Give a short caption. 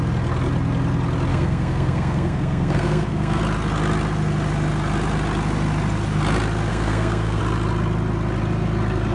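Diesel engines running steadily during a rope tow of a stuck truck by an HMT 6522 tractor.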